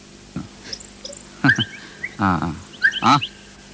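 Short, broken-up phrases of men's speech, with a few faint bird chirps about a second in.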